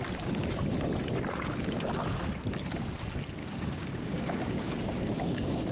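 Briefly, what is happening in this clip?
Wind buffeting the microphone on a fishing kayak: an uneven, gusting noise that swells and dips. A few sharp clicks sound over it.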